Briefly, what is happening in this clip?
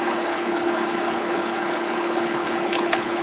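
A few light clicks and taps from handling the open case and internal parts of a vintage Philco Ford portable radio, with a steady low hum underneath.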